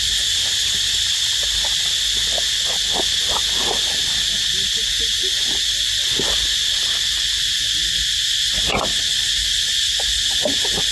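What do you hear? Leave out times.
Steady high-pitched insect buzz, with soft scattered rustling of dry leaves and mango as a baby monkey feeds.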